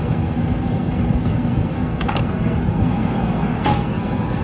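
Steady low rumble of kitchen machinery, with two light clicks, one a little over two seconds in and one near four seconds.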